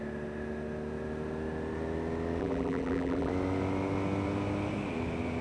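BMW R nineT Scrambler's 1170 cc boxer twin accelerating, its note rising steadily for about five seconds, then dropping in pitch as the bike shifts up a gear.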